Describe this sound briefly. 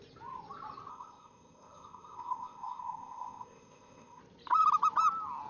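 Female zebra dove (perkutut) calling.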